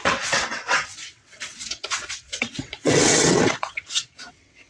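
Clear coat being sprayed in short hissing bursts. The longest and loudest is a steady hiss of under a second, about three seconds in.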